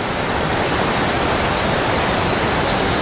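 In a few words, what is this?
insects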